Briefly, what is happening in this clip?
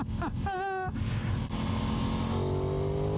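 Aprilia Tuono 660 Factory's parallel-twin engine pulling under acceleration, its note rising steadily.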